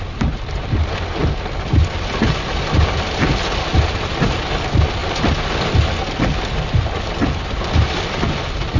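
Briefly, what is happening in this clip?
Heavy rain falling, with big drops striking close to the microphone in a dense, irregular run of dull thuds.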